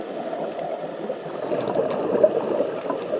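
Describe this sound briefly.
Underwater sound picked up through a compact camera's sealed underwater housing: a steady watery rushing, with several louder surges of bubbling from a scuba diver's exhaled breath.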